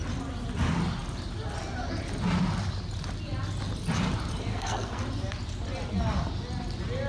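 Hooves of a horse ridden on the soft dirt of an arena floor, several dull thuds about every second and a half, with indistinct voices in the background.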